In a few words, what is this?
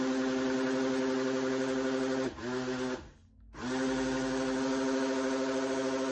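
blender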